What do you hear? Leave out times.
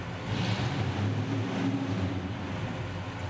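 1963 Dodge 440's engine running as the car pulls away.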